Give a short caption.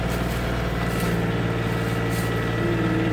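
Kioti CK2510 compact tractor's three-cylinder diesel engine running steadily as the backhoe boom and bucket are worked.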